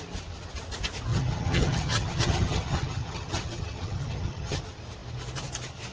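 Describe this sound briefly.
Leaf rake scraping over grass and dry leaves, played back sped up, so the strokes run together into rapid scratchy clicks over low rumbling swells.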